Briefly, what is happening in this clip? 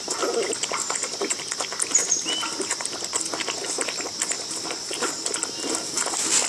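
Two puppies lapping milk from a steel plate: a steady run of small, irregular wet clicks from their tongues.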